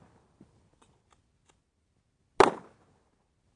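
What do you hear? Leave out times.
A shot timer's short high start beep.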